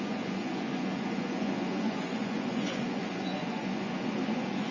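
Steady hum of wall-mounted split air conditioners, with a few brief faint rustles about two to three seconds in and again near the end.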